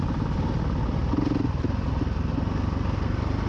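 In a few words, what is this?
motorcycle engine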